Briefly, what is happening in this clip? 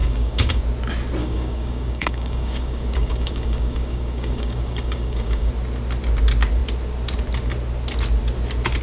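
Computer keyboard typing: an irregular run of soft key clicks as an email address and password are entered.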